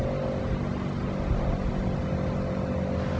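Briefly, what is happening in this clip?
Federal Signal STH-10 dual-tone outdoor warning siren sounding its steady alert chord, the tones holding level.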